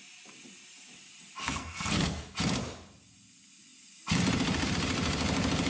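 Pneumatic impact wrench tightening the nut on a Humvee pitman arm. A hiss of air, then two short bursts about one and a half seconds in, then one steady hammering run of nearly three seconds from about four seconds in.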